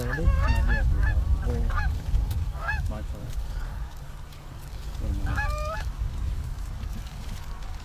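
Flock of geese honking: many overlapping honks in the first three seconds, another short cluster a little past the middle, then thinning out. A steady low rumble of wind runs underneath.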